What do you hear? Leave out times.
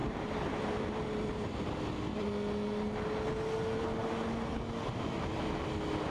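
Motorcycle engine heard from the bike's own camera, pulling hard.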